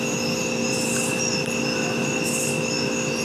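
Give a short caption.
Night insects chirping steadily: a continuous high trill with quicker pulsing chirps above it, over a faint low hum.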